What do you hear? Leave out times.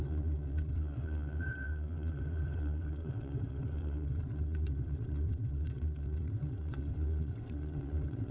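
Steady low rumble of riding noise, wind on the microphone and the vehicle's drive, picked up by a handlebar-mounted camera while riding through a roundabout.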